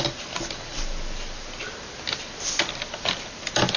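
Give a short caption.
Typing on a computer keyboard.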